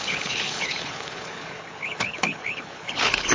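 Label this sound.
gravel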